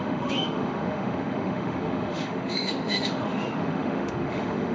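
Thai passenger train coaches rolling past, a steady rumble of wheels on the rails. A few short high chirps come once about half a second in and several more between two and four seconds in.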